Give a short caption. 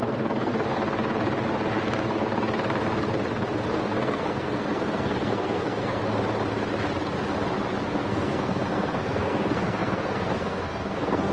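Helicopter carrying a container on a long sling line, its rotor and engine drone growing steadily louder as it approaches.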